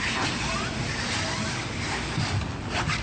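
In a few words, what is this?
footsteps on mats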